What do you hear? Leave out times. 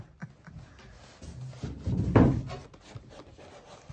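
Loudspeaker packaging being handled.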